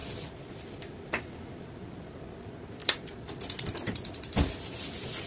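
Gas hob igniter clicking rapidly for about a second, then the burner catching with a low whump and the flame hissing steadily under the frying pan.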